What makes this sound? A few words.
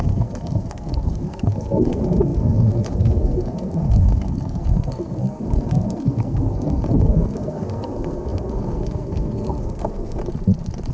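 underwater water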